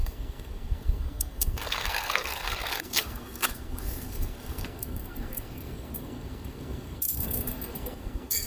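Coffee gear being handled: clicks as the lid goes onto a steel hand coffee grinder, a paper coffee filter rustling about one and a half seconds in, and a collapsible coiled-wire dripper jangling near the end.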